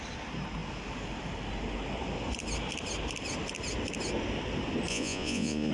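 A camera shutter firing in rapid bursts, about six clicks a second for a second and a half, then a few more clicks about a second later. Under it, street noise and a tram approaching on its rails, slowly growing louder.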